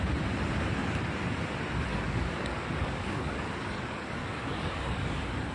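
Steady hiss of sea surf washing against the rocks.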